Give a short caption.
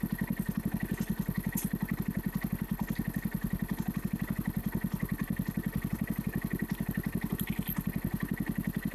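Custom Yamaha Blaster quad with a Suzuki 500cc twin-cylinder motorcycle engine idling steadily.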